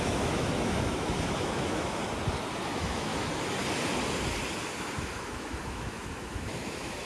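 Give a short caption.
Ocean surf washing in, with wind buffeting the microphone.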